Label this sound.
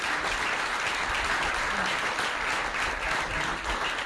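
applause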